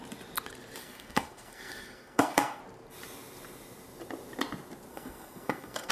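Light clicks and knocks of handling, then near the end the KitchenAid 3.5-cup food chopper's motor starts with a loud whir, chopping dried mango and panko breadcrumbs.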